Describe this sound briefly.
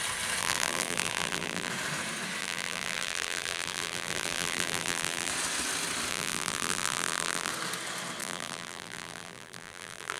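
Model Thomas the Tank Engine train running on its track: a steady noise from the small electric motor and the wheels on the rails.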